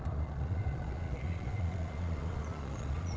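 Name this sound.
ambience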